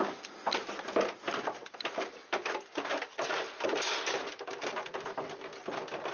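Footsteps of several people going down a staircase: irregular thumps and knocks with rustling in between.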